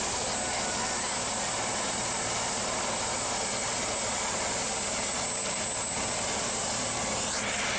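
Turbine air-ambulance helicopter running on the ground: a steady high turbine whine over a broad rushing noise, unchanging in level. A short rising whistle sounds near the end.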